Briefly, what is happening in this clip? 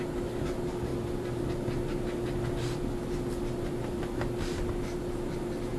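Marker being drawn across paper: faint, scattered scratchy strokes, over a faint steady hum.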